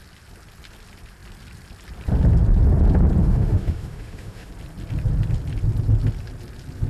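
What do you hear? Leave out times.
Steady rain.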